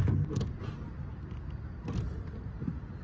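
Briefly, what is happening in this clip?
Hand pop-rivet gun squeezed several times on a rivet set through the aluminium mounting sheet into the roof, making metal clicks.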